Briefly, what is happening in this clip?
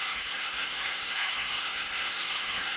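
Cordless drill working into a plywood floor.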